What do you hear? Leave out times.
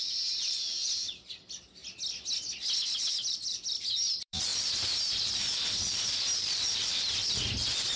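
A flock of baya weaver birds chattering in a dense, high-pitched twittering chorus.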